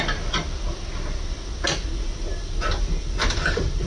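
A few faint, irregular clicks of a wrench turning against the pressure-gauge fitting as the gauge is tightened into a Crosman hand pump. Otherwise near silence.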